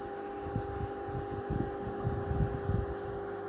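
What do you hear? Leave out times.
Steady mechanical hum with a few fixed tones, like an appliance motor running.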